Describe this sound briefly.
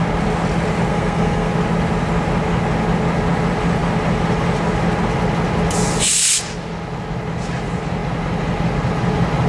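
Diesel locomotive engine running with a steady low drone as the Reading & Northern No. 2011 moves slowly along the yard track.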